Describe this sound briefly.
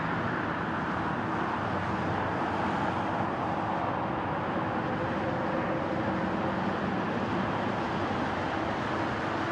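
Jet airliner engines running at an airport.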